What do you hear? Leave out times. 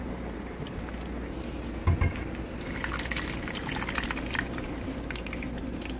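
Thick pork stew being ladled with a wooden spoon from a stainless steel pot into a serving pan.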